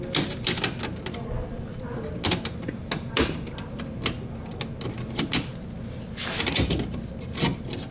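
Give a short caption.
Scattered small metallic clicks and taps as a strain relief nut is unthreaded and the strain relief and power wires are worked out of a dishwasher's sheet-metal junction box.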